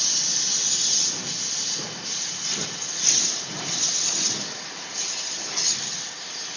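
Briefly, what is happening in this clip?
Gas escaping under pressure from a leaking LPG cylinder and burning as a jet flame.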